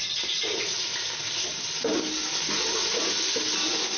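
Sliced onions sizzling in hot oil in a metal pot as a spatula stirs them. A sharp knock about two seconds in, after which the sizzling is louder.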